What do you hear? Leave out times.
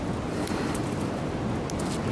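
Steady rushing outdoor noise.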